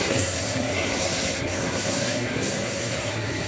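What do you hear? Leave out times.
Double-stack container cars of a freight train rolling past on a curve.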